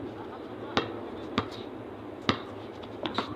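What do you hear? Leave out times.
A basketball bouncing on a hard outdoor court.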